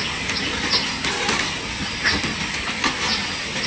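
Small birds chirping, short high falling notes repeating over and over, with a few sharp clinks of a knife and dishes on a metal tray. The loudest clink comes about three seconds in.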